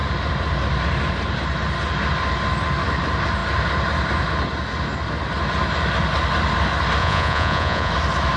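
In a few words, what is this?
freight train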